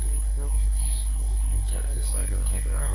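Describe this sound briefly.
Steady low electrical hum on the recording, with a thin high-pitched whine above it. Faint, indistinct voices come and go underneath.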